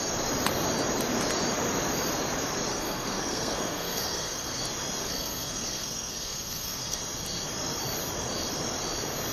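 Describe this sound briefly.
Crickets chirping steadily over ocean surf washing onto a sandy beach, the surf swelling and easing slowly.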